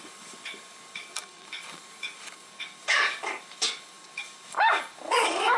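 Puppies barking in short, high-pitched yips during play: one about halfway through, then two more near the end. A clock ticks faintly about twice a second underneath.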